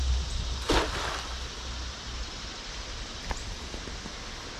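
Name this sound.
outdoor ambience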